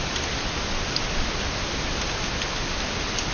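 A few faint computer-keyboard keystrokes over a steady background hiss.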